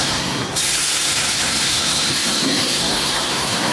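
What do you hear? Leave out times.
Car wash polish tunnel machinery running: a Peco wrap and top brush combo spinning its cloth brushes against a pickup on the conveyor, a steady rushing noise.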